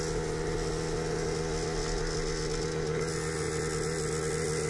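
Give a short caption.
Chinese pocket minibike's small engine running while being ridden, holding a steady note with its pitch rising and falling several times as the throttle is opened and closed.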